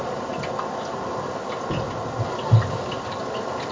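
Three dull low thumps, the last and loudest just under three seconds in, over a steady background hiss.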